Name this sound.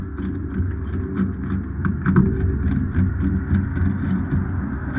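ratchet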